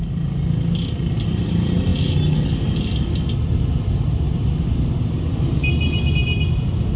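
Steady low rumble of road traffic, with a few short clicks in the first half and a brief high tone about five and a half seconds in.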